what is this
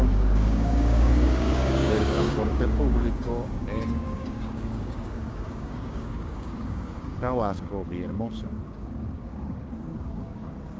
Soundscapes > Urban
Soundwalk from Parque Juárez to Parque Los Pajaritos (Villahermosa, Tabasco) / Caminata Sonora del Parque Juárez al Parque Los Pajaritos (Villahermosa, Tabasco)
It captures the urban soundscape between two parks in Villahermosa, Tabasco (Mexico): from the central and busy Parque Juárez to Parque Los Pajaritos. The recording features street ambience, traffic, voices, birds, and the transition from a noisy urban area to a quieter, green space. Captura el paisaje sonoro urbano entre dos parques de Villahermosa, Tabasco: del concurrido Parque Juárez al Parque Los Pajaritos. Se escuchan sonidos de la calle, tráfico, voces, aves y una transición sonora entre lo urbano y lo natural.
ambient, archivosonoro, binaural, birds, city, environment, field-recording, latinamerica, Mexico, nature, recording, sounds, soundscape, soundwalk, street, students, Tabasco, traffic, urban, urbanenvironment, urbanexploration, villahermosa